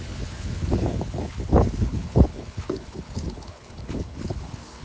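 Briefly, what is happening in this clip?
Gusty wind buffeting the microphone in loud, uneven bursts, with indistinct voices underneath.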